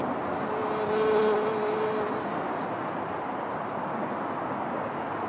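A flying insect buzzes close past the microphone, a humming drone that starts about half a second in and fades out after about a second and a half, over a steady outdoor background hiss.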